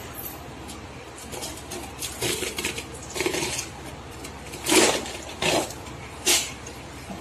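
Crumpled aluminium foil crinkling and crackling in short bursts as it is peeled off the top of a clay cooking pot, the loudest crackles about four and a half seconds in.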